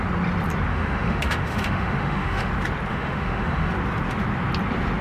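Steady low rumble and hiss inside a car, with a few light clicks from a white plastic fork in a takeout container.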